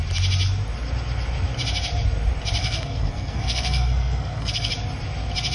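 An insect calling outdoors in six short, buzzy chirps, about one a second, over a low rumble.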